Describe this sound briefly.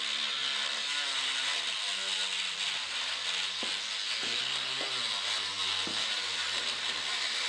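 Rotary tool (Dremel) with a grinding stone running steadily, grinding out the inside of an aluminium motorcycle handlebar end.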